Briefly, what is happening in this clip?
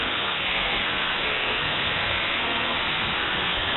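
Steady, even hiss with no distinct events: the background noise of the recording.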